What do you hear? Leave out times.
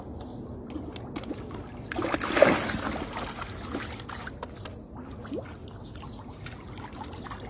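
Water lapping and sloshing against rocks at a lake edge, with a couple of sharp splashes. This gives way to a quieter stretch with a few faint short calls.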